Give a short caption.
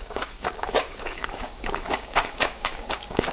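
Close-miked eating: a man chewing and biting octopus and spicy instant noodles, with steady wet mouth clicks and smacks.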